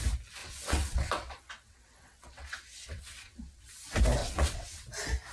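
Scattered knocks and rustling of laundry being handled around a plastic laundry basket and a clothes drying rack, with one louder knock about four seconds in.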